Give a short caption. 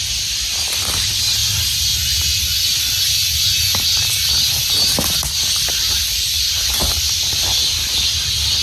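A steady high hiss of distant cicadas droning, over a low rumble of wind or handling on the microphone.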